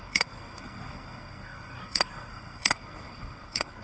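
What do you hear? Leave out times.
Four sharp computer mouse clicks, unevenly spaced: one.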